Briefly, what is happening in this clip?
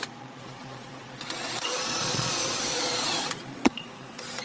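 Cordless drill boring holes into the edge of a wooden table top with a twist bit, in several short runs that start and stop abruptly, the motor's whine briefly rising and falling in pitch.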